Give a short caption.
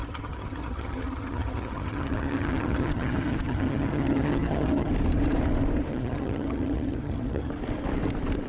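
Mountain bike riding over a dirt trail.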